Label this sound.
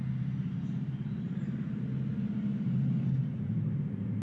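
engine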